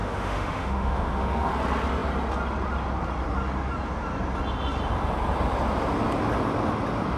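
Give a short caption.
Town road traffic noise.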